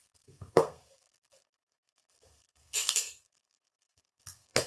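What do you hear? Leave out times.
Plastic K'nex pieces clicking and clattering as they are handled and fitted together.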